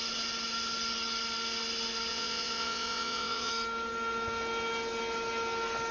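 CNC router spindle running while milling wood, a steady high whine. A higher rushing cutting noise over the whine stops about three and a half seconds in, and the whine runs on.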